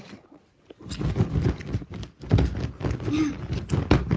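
Thumps and rubbing from a phone being handled close to its microphone, starting about a second in, with bits of children's voices mixed in.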